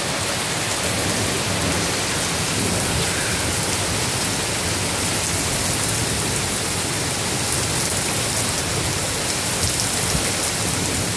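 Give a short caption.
Steady heavy rain from a severe thunderstorm, a constant hiss with many small drop ticks striking a surface.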